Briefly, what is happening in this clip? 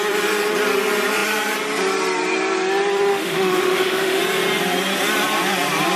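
Several classic 50cc two-stroke motocross bikes riding on a dirt track, their small engines overlapping and revving up and down as they pass.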